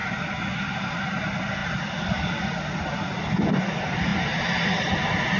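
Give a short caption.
Road traffic.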